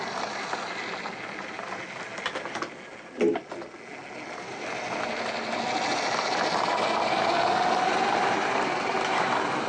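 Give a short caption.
Scattered knocks and handling sounds.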